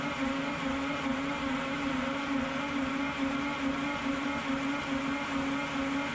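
Detroit Diesel 12V71TT two-stroke V12 diesel engine, loud and steady with a slow, even pulsing in its low tone, cutting off abruptly near the end.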